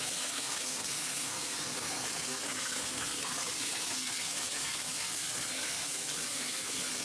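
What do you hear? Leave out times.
Bathtub faucet running steadily into the tub as wet skate pads are rinsed under the stream.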